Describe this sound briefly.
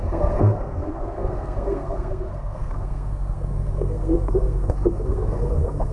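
Swimming pool heard underwater through an action camera's microphone: a steady low rumble with continual bubbling and gurgling from swimmers' strokes and kicks, all muffled.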